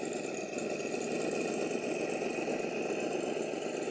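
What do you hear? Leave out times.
RC crawler drivetrain, electric motor and gears, running steadily as a tracked Traxxas TRX-4 crawls over gravel and grass.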